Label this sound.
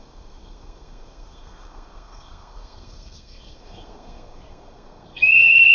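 whistle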